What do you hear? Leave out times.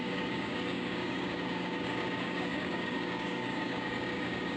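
Ship's engine running with a steady, loud drone.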